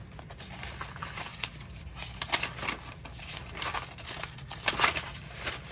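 Paper crinkling and rustling in short, irregular crackles as small paper cut-outs are sorted through by hand.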